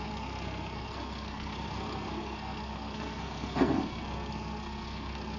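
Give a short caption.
Kubota tractor's diesel engine running steadily at idle while its front loader works.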